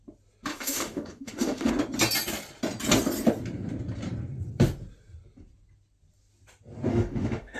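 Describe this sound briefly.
Kitchen handling noise.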